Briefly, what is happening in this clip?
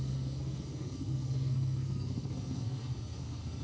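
Helicopter in flight: a steady low engine and rotor drone.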